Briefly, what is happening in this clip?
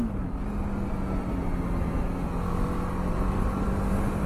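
BMW G 310 R's single-cylinder engine running under way, heard from the rider's seat with wind and road noise.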